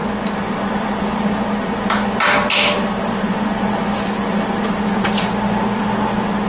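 Hammer striking a steel center punch on broken exhaust studs in an aluminium LS cylinder head, marking their centres: three sharp metallic strikes about two seconds in, then a run of lighter taps about a second later, over a steady low hum.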